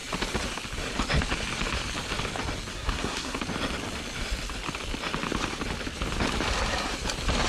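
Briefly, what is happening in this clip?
Mountain bike riding down a rough dirt trail: a continuous rumble of tyres over the ground with many small knocks and rattles from the bike.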